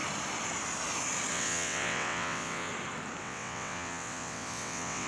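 Steady rushing hiss of rain and car tyres on a wet road.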